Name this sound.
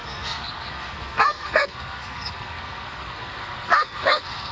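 dog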